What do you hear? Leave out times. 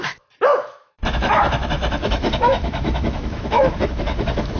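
Aggressive dog barking, loud and fast, in runs of rapid barks broken by a few short gaps.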